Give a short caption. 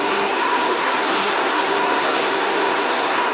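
Yeedi Mop Station Pro robot vacuum running in its Quiet suction mode: a steady hiss of the suction fan with a faint steady tone.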